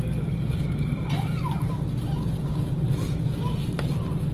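Restaurant background: a steady low hum with faint distant voices, and one sharp click about three and a half seconds in.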